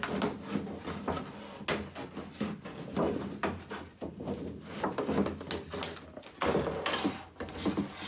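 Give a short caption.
Thin plastic 10-inch pop protector and plastic tray crinkling, scraping and clicking in irregular bursts as a boxed figure is worked into the protector.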